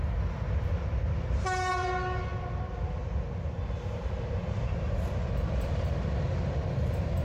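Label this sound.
train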